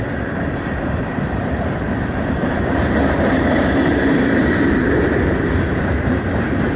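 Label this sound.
freight train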